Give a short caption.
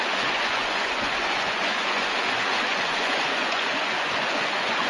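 River water rushing over rocky rapids and swifts, a steady noise that jumps abruptly in level a few times.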